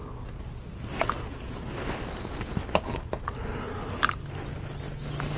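Close-miked chewing and mouth sounds of a man eating, with a few sharp clicks scattered at irregular intervals.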